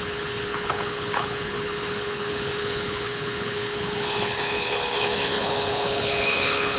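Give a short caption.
Table saw with a 3/4-inch dado stack cutting a groove in hardwood: a loud whine with a rush of cutting noise.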